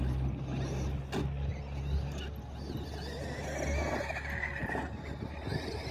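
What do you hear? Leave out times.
Traxxas X-Maxx electric RC monster trucks running on a dirt track, their brushless motors whining up and down in pitch as they speed up and slow down.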